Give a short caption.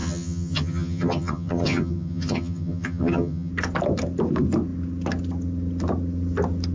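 A steady low electric hum, typical of a bow-mounted trolling motor on an aluminum boat, runs throughout.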